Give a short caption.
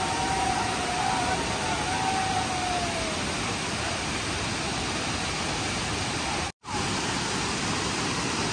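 Tirathgarh waterfall's wide cascades rushing steadily over rock ledges, a dense even wash of falling water.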